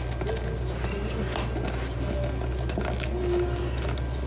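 Silicone spatula scraping sticky bread dough out of a glass bowl: soft squishing and scraping with scattered clicks of the spatula against the glass, the sharpest about one and a half seconds in.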